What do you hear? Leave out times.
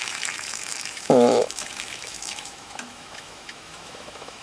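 A man urinating onto grass.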